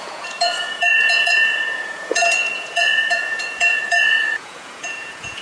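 A single cowbell on a grazing cow clanking irregularly as the animal moves, about a dozen ringing strikes over some four seconds. A couple of fainter clanks follow near the end.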